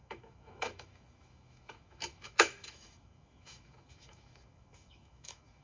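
Plastic milk crate fitted onto a MIK quick-release carrier mount: a few light plastic knocks, then one sharp click about two and a half seconds in as it locks into place.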